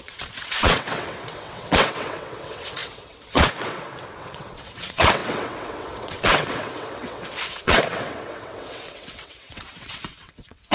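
Semi-automatic 12-gauge tactical shotgun fired in rapid succession: six shots about one to one and a half seconds apart, each trailed by a short echo, then one more shot near the end after a pause of about three seconds.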